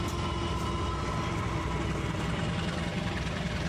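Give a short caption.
KAI diesel locomotive and passenger coaches passing on the rails: a steady low engine and rolling rumble.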